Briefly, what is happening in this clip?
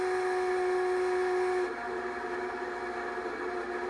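Home-movie film projector running, a steady motor whine with a constant pitched hum.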